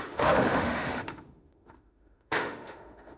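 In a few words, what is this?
cordless drill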